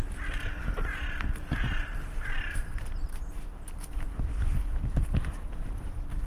Humlebæk, Danmark - Liv
Krogerup Højskole emmer af liv, også uden for skolen, hvor der er et rigt fugleliv. Denne optagelse er af en flot forårs gåtur på skolens grønne områder.